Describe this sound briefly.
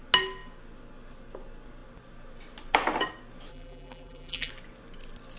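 Kitchen clatter of a glass mixing bowl, a small glass cup and utensils as banana bread batter ingredients are added, with scattered clinks and a few sharp knocks over a faint steady low hum.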